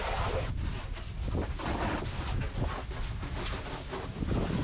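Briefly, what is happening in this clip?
Wind buffeting the microphone.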